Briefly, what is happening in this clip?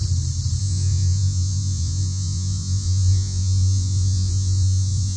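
Steady high-pitched chorus of crickets.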